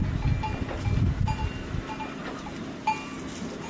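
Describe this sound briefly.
Goat bell clanking as a goat grazes.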